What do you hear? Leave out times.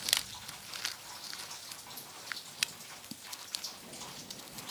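High-current electric arc burning on a graphite pencil lead clamped between jumper-lead clamps, crackling and sizzling irregularly with several louder bursts as the lead burns away and breaks down in the air.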